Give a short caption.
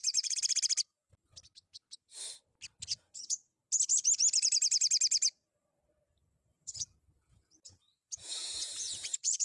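Olive-backed sunbird (sogok ontong) singing.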